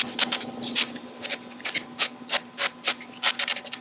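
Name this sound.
welder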